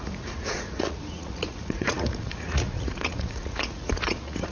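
A person biting into and chewing an open sandwich of bread topped with red fish, close to the microphone: irregular soft clicks of the mouth and bite.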